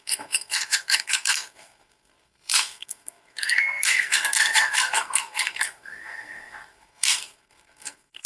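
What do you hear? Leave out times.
Small screwdriver backing the screws out of a laptop hard disk's metal side holders.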